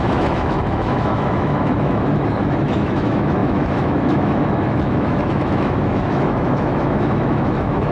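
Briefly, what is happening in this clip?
Tram running along the street, heard from inside the car: a steady rumble of wheels on rails with a low, even hum underneath.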